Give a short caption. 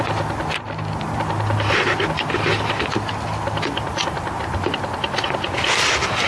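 Handheld camera handling noise.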